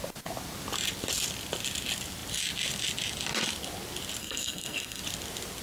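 Light rattling and scattered small clicks as a spectacle repair kit of tiny screws, nose pads and tweezers is handled, with one sharper click about three and a half seconds in.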